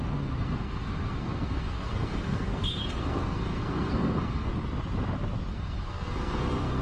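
Motorcycle ridden through city traffic: its engine running steadily under a heavy wind rumble on the microphone, with a brief high-pitched tone about two and a half seconds in.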